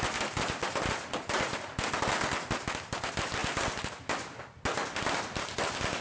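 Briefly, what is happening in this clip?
A long string of firecrackers going off in a rapid, continuous crackle.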